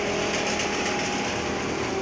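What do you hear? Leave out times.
Truck-mounted rice thresher running steadily under load: a loud engine-and-drum hum that drifts slightly in pitch, over a constant hiss.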